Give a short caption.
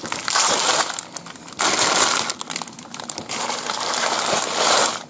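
Small packaging bags of beads and charms crinkling and rustling in repeated bursts with short pauses as they are handled and packed back into the parcel.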